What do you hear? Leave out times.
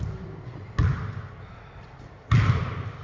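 Basketball bouncing on a hardwood gym floor.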